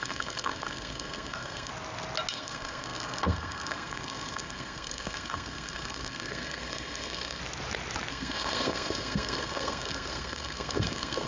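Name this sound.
liquid pouring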